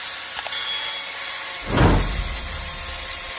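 Electric angle grinder running steadily against a small metal bracket held in locking pliers, grinding it down. A brief loud bump comes about one and a half seconds in.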